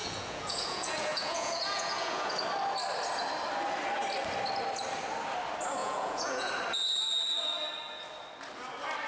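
Basketball game in a gym: sneakers squeaking on the hardwood court, a ball bouncing, and voices chattering in the echoing hall. A longer high squeal comes about six and a half seconds in, followed by a short lull.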